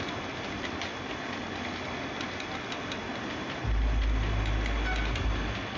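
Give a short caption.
HO-scale model train rolling along the track, its coil-carrier wagons clicking over the rail joints over a steady hiss.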